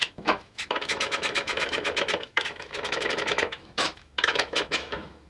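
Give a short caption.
Metal parts and hand tools clinking and clattering during reassembly of a trike's frame and running gear, in irregular bursts.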